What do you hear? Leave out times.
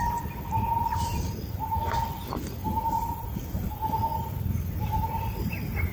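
Birds calling.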